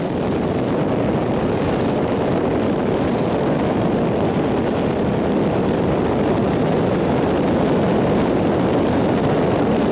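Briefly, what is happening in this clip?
Steady rushing of sea water and wind at the bow of a large container ship under way.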